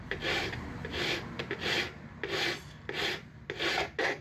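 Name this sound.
hand file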